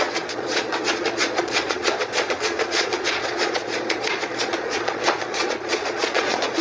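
Thick fluffy slime pressed and poked with fingertips, giving a steady run of quick crackling clicks, several a second.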